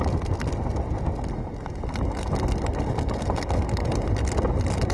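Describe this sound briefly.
Hurricane-force wind buffeting the microphone in a steady, heavy rumble, mixed with waves breaking over a seawall.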